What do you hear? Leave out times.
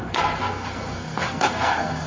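Tennis rally inside an air-supported dome.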